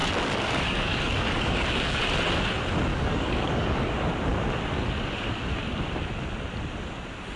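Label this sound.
wind and waves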